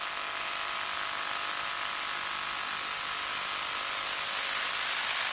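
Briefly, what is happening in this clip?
Steady hiss and static from the audio channel of a 1.2 GHz analog FPV video link.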